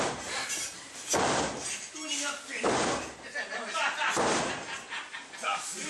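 Heavy thuds on a wrestling ring, four of them about a second and a half apart, with crowd voices in between.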